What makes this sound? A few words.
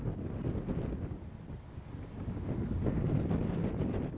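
wind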